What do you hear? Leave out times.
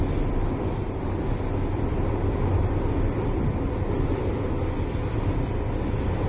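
Cabin noise of an MTR M-Train electric multiple unit running through a tunnel: a steady rumble of wheels and running gear.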